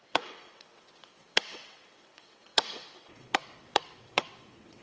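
Axe chopping into a round of wood, carving away wood to shape a log stool: three strikes about a second apart, then three quicker chops in a row near the end. The blows are taken carefully because the wood has begun to split.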